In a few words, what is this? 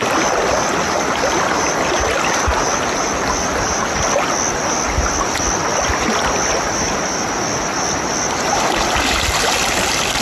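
cast net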